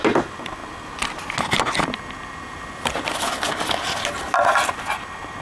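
Handling noise from a camera being put down on a desk: a scattered series of sharp knocks and clicks, with a short rustle near the end as the USB cable is handled.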